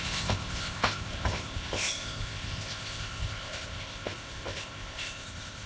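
Railway coaches and a boxcar rolling past, their wheels clacking over the rail joints above a steady low rumble. The rumble eases slightly near the end as the last wagon goes by.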